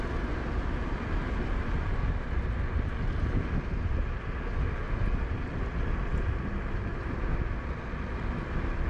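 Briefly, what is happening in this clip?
Steady wind rush and deep rumble from riding an Ecoxtrem Bison 800 W electric scooter along a paved road.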